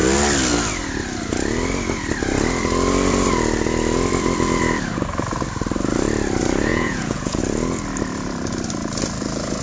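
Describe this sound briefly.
Trials motorcycle engine being blipped and revved up and down in repeated bursts, with quieter running in between.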